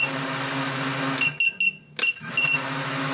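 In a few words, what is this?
quadcopter motors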